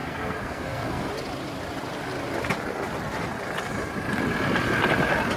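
Mitsubishi Pajero SUV's engine running steadily as it crawls over a rocky off-road track, getting louder near the end.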